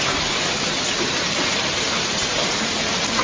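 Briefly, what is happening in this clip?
Hailstorm.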